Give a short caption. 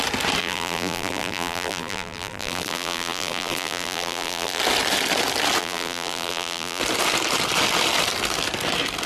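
Crinkling and rustling of a plastic biscuit packet as it is handled and shaken to tip the biscuits out. The rustling comes in two long loud spells with quieter handling in between.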